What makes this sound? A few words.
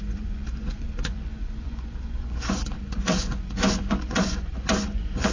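ratchet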